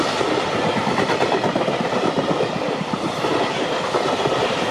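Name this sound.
freight train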